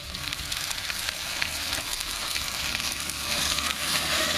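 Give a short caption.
Red-wine and balsamic-vinegar marinade poured into a hot cast-iron potjie of browned oxtail, sizzling steadily as the liquid hits the hot pot and meat.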